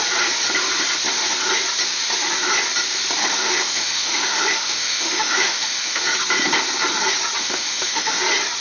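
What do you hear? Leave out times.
Chopped onions and garlic sizzling steadily in hot vegetable oil in a large aluminium pot.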